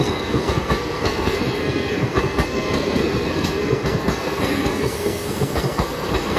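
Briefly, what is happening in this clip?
Passenger train's horn sounds in two long blasts.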